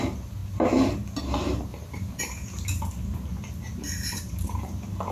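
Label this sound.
fork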